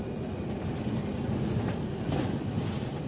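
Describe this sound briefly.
Cabin noise inside a 2021 New Flyer XDE40 Xcelsior hybrid bus under way.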